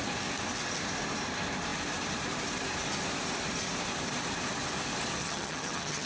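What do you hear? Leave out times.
Automatic book sewing machine running among factory machinery: a loud, steady mechanical din with faint clicks running through it.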